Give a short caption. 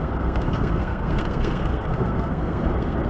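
Semi-truck driving at highway speed, heard from inside the cab: a steady engine drone under road and tyre noise.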